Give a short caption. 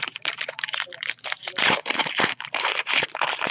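Foil wrapper of a football trading-card pack crinkling in dense, rapid crackles as hands tear it open and peel it back.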